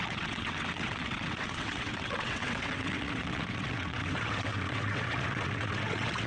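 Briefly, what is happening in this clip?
Steady rain with water pouring and trickling, a constant speckled hiss.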